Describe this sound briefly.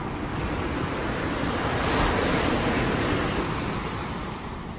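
Ocean surf.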